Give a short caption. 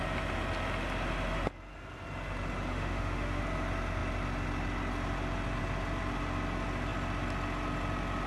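Diesel engine of a 2007 Peterbilt 340 crane truck running steadily while the crane's boom is worked.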